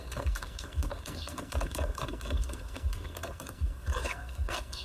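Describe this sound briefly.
Metal spoon beating raw eggs with minced pork and chopped vegetables in an aluminium bowl: rapid, continuous clicking and scraping of the spoon against the bowl.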